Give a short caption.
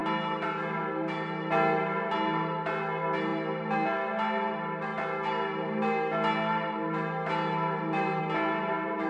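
Church bells cast by the Otto foundry of Hemelingen in 1951, swung by an electric ringing system and ringing together, heard close up inside the bell tower.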